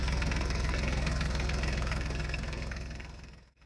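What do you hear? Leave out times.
Tractor engine idling steadily.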